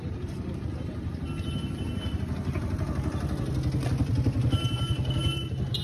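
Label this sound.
vehicle engine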